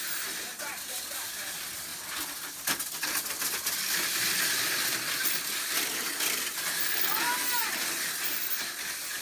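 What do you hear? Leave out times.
Tamiya Mini 4WD cars racing around a multi-lane track: a steady, high-pitched whir from their small electric motors. Short calls from people's voices come in now and then.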